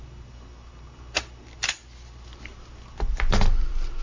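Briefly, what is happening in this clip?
Hand wire strippers clicking as they close on and strip insulation from a thin test-lead wire, with scattered small knocks of tool handling.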